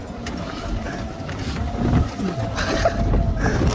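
Golf cart driving over a rough dirt trail: a continuous low rumble with several short knocks and rattles from the bumps, and a faint steady whine through the middle.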